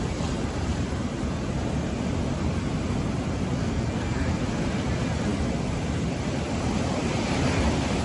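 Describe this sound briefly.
Ocean surf breaking and washing in around rocks at the shoreline, a steady rush of water.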